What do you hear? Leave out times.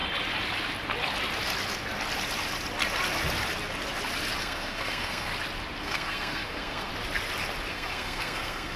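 Shallow floodwater sloshing and splashing as people wade through it, a steady watery rushing hiss.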